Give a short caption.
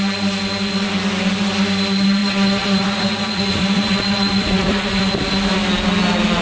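Multirotor drone's electric motors and propellers running: a loud, steady hum with a high whine.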